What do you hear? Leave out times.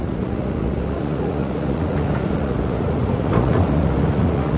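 City street traffic: vehicle engines growing louder as they come close and pass.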